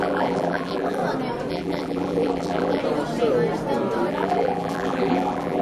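Many people talking at once indoors: a steady hubbub of overlapping voices with no single clear speaker.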